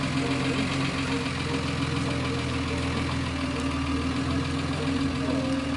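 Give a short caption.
Engine of the hearse idling steadily close by, a low even hum that does not change.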